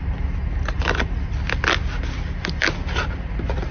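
A cardboard parcel being handled and torn open by hand, heard as a series of short, sharp rips and rustles. The loudest come a little before two seconds and near three seconds in.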